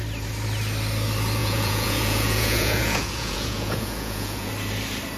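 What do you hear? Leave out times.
Motor scooter engine running steadily while riding through a waterlogged road.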